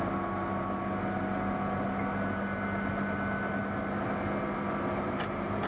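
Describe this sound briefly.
Running sound inside a JR 201 series thyristor-chopper electric train, heard from its motor car: a steady hum from the motors and gearing over wheel-on-rail noise. Short bursts of sharp clicking come and go several times.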